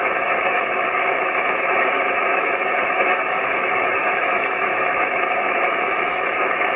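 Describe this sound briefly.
Static hiss from a Kenwood TS-940S HF transceiver's speaker, receiving the 80-metre band in lower sideband on 3.853 MHz with no station transmitting.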